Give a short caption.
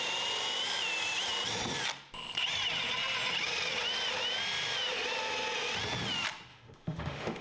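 Milwaukee M18 cordless drill with a hole saw cutting through a pressure-treated pine board.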